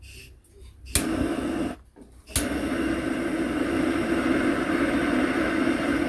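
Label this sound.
gas torch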